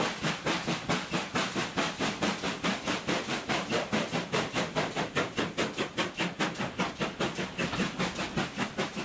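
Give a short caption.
GWR 4200 Class 2-8-0T steam tank locomotive working hard up a steep gradient, its exhaust beats coming in a fast, even rhythm over wheel and rail noise, heard close up from the coach behind it.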